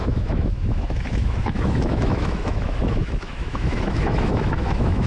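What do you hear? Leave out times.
Wind buffeting the microphone during a fast mountain-bike descent, with the bike rattling and knocking over rough ground.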